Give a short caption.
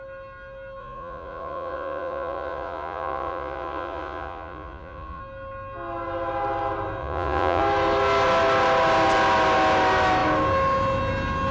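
Federal Signal Thunderbolt 1000 outdoor warning siren holding a steady tone, growing louder and fading again as its horn rotates.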